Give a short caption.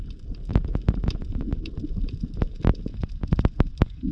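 Underwater sound through a camera in its housing: a low rumble of moving water with scattered sharp clicks and crackles.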